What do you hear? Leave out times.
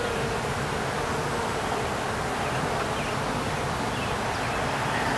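Worker honeybees buzzing in an open hive: a steady, even hum.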